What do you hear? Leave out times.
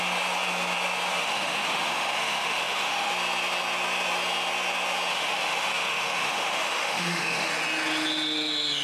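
Plunge router running steadily while routing a mortise in wood.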